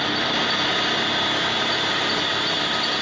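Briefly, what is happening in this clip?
CNC lathe turning a metal part with coolant spraying.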